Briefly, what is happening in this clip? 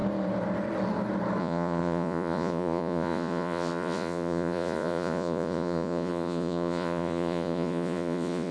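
Vintage hydroplane race boats' big-block engines with open exhaust running hard at speed, a loud, steady engine note whose pitch slowly falls.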